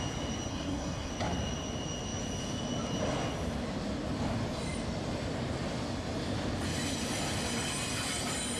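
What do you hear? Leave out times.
Autorack freight train rolling past close by: a steady rumble of steel wheels on rail, with high-pitched wheel squeal coming and going over it.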